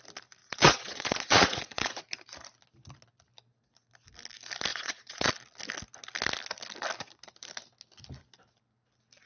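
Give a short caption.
Foil trading-card pack wrappers being torn open and crinkled by hand, one pack after another, in about six separate crackly bursts with short pauses between them.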